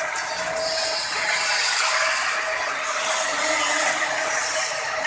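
A machine running steadily, with a constant whine over a hissing, scraping noise.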